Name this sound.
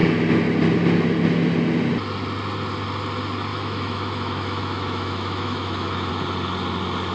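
tractor engine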